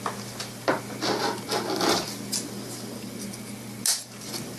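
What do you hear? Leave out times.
Large scissors snipping.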